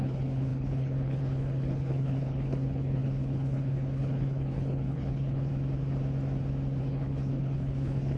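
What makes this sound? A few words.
airplane engine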